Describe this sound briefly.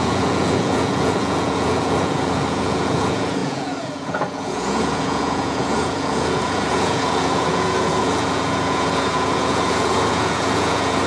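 Case 1450C crawler dozer's diesel engine running steadily under load as the machine pushes through swampy mud.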